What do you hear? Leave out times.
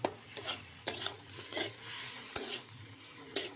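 Raw prawns sizzling in hot oil in a wok.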